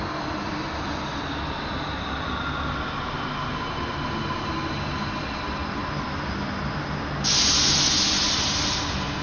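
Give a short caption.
Electric commuter train pulling into an underground station and slowing to a stop, with a steady rumble and a motor whine falling slowly in pitch.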